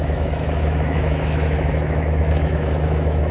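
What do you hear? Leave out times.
Steady low drone of a large ship's engines running as the cruise ship approaches, carried across the water.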